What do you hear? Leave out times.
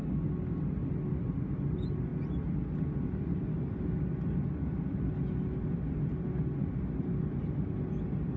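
Steady cabin noise of an Airbus A320 in flight, heard from a window seat by the wing: a constant low rush of engines and airflow, with a faint steady hum running through it.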